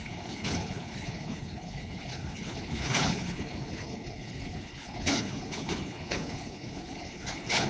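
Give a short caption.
Container flat wagons of a freight train rolling through a level crossing: a steady rumble of wheels on rail with sharp clacks as wheels strike the rail joints and crossing. A level-crossing warning bell rings throughout.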